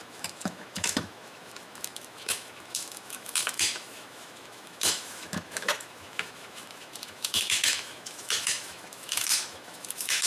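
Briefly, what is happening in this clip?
Plastic clips of a laptop's screen bezel clicking and snapping loose as the bezel is pried off the display lid.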